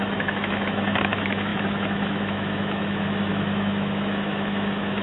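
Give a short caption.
Steady low electric hum with a hiss and a few faint ticks: a small electric motor running the wooden automaton's cam mechanism.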